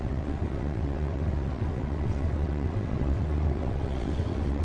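Steady low rumble of tyres and engine heard inside the cabin of a car driving along an asphalt highway.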